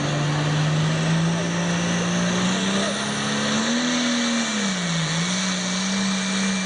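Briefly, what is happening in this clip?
Turbocharged diesel engine of a John Deere Super Farm class pulling tractor working under full load as it drags the weight-transfer sled.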